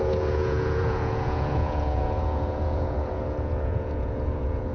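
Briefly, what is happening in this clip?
Boat motor running with a steady drone.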